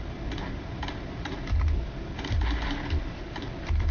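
Computer keyboard keys pressed in scattered single taps, with a quick run of several taps about two and a half seconds in, over a few low thuds.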